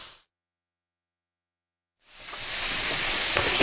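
Chicken sausage patties sizzling on an electric griddle, a steady frying hiss that fades out to dead silence for about two seconds and then fades back in.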